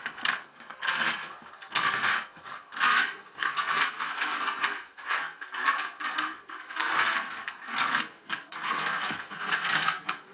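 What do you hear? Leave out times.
Small plastic toy truck pushed along hard floors by a toddler, its wheels rolling and rattling in a run of short pushes with brief pauses between them.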